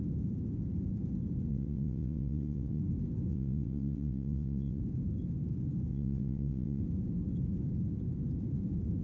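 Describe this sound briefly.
Boeing 737's twin turbofan engines heard from inside the cabin over the wing, spooling up to takeoff power.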